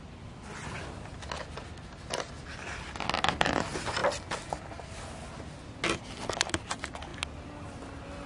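Paper rustling and swishing as the pages of a picture book are turned, in two bunches of quick crinkles and slides, the loudest about three to four seconds in.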